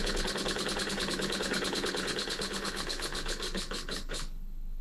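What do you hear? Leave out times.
Stuart Models single-cylinder oscillating engine running on compressed air, its exhaust giving a fast, even chuffing beat.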